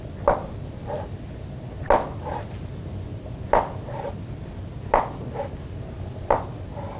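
Chef's knife slicing through an avocado and knocking down on a plastic cutting board: five sharp knocks, evenly spaced about a second and a half apart.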